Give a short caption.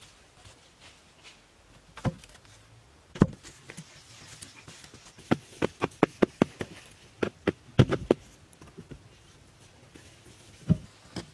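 A hand digging tool striking hard, dry soil, in runs of quick blows separated by pauses, with loose earth scraped and thrown.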